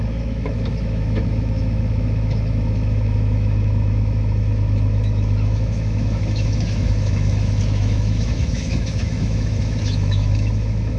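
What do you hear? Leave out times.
JCB 3DX backhoe loader's diesel engine running steadily as the backhoe arm digs, with a couple of sharp knocks.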